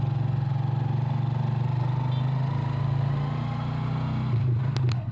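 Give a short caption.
Motorcycle engine of a tricycle running steadily under way, heard from inside its sidecar.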